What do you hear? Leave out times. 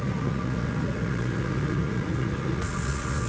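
Steady low rumble of a Metrolink commuter train heard from inside a moving coach.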